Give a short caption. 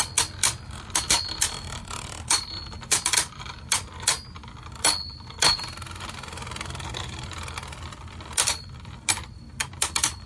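Two Beyblade Burst spinning tops clashing in a plastic stadium: a run of sharp, irregular clacks, some with a brief ring after them.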